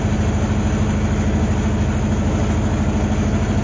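Boat engine running steadily with an even, rapid beat and a low hum.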